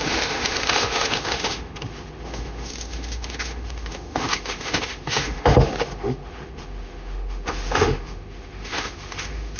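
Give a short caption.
A model kit being unpacked by hand: cellophane parts bags crinkle and the paper instruction sheet and cardboard box rustle.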